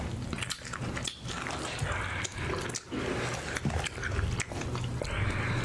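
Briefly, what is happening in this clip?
Two people eating seafood boil close to the microphone: continual wet chewing and lip-smacking of shrimp and mussels in sauce, full of quick sharp clicks.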